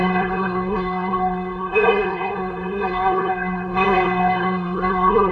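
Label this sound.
church bell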